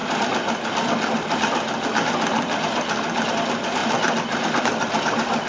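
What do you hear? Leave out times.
Singer slant-shank sewing machine, driven by a treadle, running steadily through free-motion stitching with the feed dogs covered.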